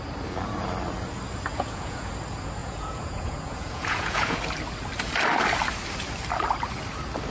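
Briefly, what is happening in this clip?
Shallow muddy water splashing and sloshing as a wicker plunge-basket fish trap is worked into it by hand.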